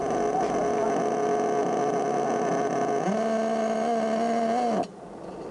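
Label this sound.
RC car engine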